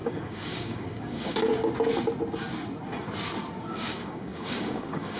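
Cicadas buzzing in even, high-pitched pulses about one and a half times a second, with a short burst of sharp clicks just under two seconds in.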